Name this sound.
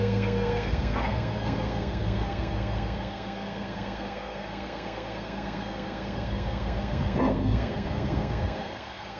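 skid steer loader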